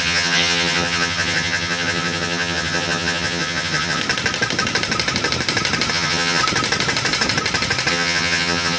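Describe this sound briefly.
FTI pneumatic diaphragm pump running on compressed air, with a rapid, steady pulsing.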